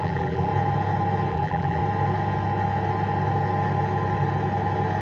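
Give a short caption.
A steady, unchanging machine hum with a constant pitch that neither rises nor falls.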